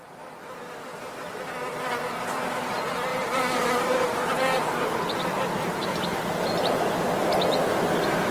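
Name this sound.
bee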